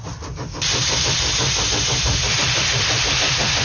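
Steady hiss of escaping steam that starts suddenly about half a second in, over a low rumble.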